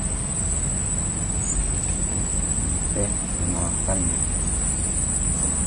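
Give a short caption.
Insects chirring steadily: one high, thin, even trill that holds throughout, over a low background rumble.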